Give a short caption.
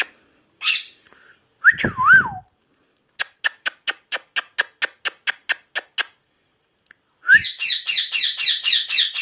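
Indian ringneck parakeet giving a long series of whistled notes that slide up and down in pitch.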